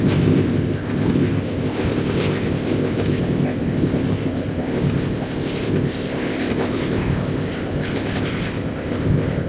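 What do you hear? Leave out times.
BNSF double-stack intermodal train's container-laden well cars rolling past, a steady loud rumble with repeated clacks of wheels over rail joints.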